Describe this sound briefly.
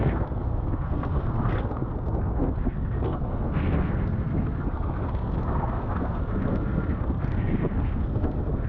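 Wind buffeting the microphone over water rushing and slapping against a Fenn Elite S surfski hull, with the paddle blades splashing in and out on each stroke.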